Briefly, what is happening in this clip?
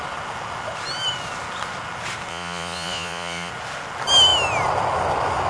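Newborn kittens mewing: several short, high-pitched cries that rise and fall in pitch.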